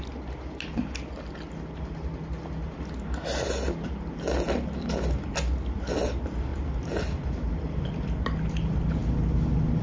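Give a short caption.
Close-miked chewing and eating sounds from a mouthful of instant noodles and quail eggs, coming in clusters of short wet bursts with pauses between.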